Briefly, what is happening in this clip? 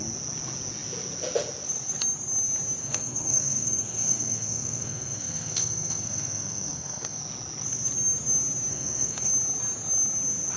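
Insects buzzing.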